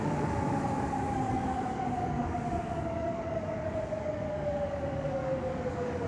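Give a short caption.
Madrid Metro Line 10 trains. First a quieter steady whine.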